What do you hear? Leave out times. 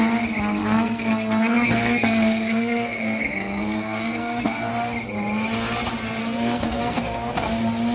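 Drift car sliding with its engine held at steady revs while the tyres squeal and skid.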